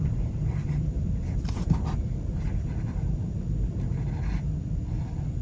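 Pencil scratching on paper in short, faint tracing strokes, over a low steady hum.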